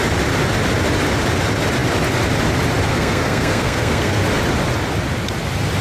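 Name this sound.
rain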